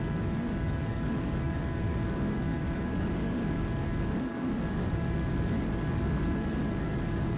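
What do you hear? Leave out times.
FPV plane's motor and propeller whining steadily in flight, heard from the onboard camera with wind rushing past.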